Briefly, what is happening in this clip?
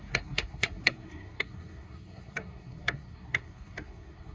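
Kitchen knife chopping cucumber on a wooden cutting board.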